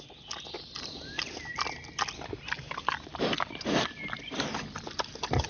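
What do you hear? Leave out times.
Several wild boar feeding on grain scattered on the ground, rooting and chewing, with a dense, irregular run of crunches and clicks.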